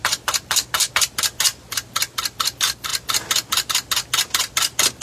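Scissor blade scraping quickly and rhythmically along a soaked grouse feather quill on a walnut board, about six strokes a second, stripping the pith out of the quill.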